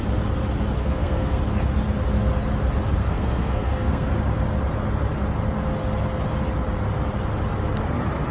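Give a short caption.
A heavy vehicle engine running steadily.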